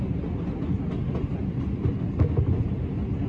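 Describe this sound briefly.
Steady low rumble of an R142 subway car's wheels on the rails, heard from inside the car at speed on elevated track, with scattered clicks as it runs over the rail joints.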